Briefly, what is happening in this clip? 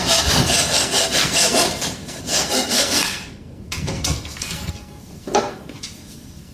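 Scroll saw cutting a small piece of wood.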